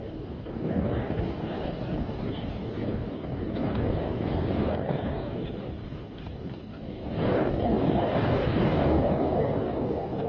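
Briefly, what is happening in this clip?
Wind from a paraglider's flight buffeting the camera's microphone.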